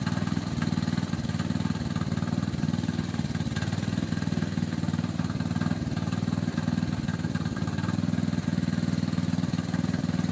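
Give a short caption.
Small single-cylinder petrol engine of a walk-behind power tiller running steadily at an even speed, without revving.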